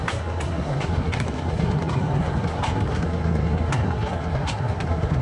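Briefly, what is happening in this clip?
Narrow-gauge diesel train running along the track, heard on board.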